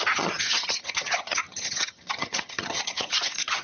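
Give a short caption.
Inflated latex modelling balloon (a 160) squeaking and rubbing in the hands as it is twisted into small bubbles and pinch twists: a dense, continuous run of short squeaks, creaks and crinkles.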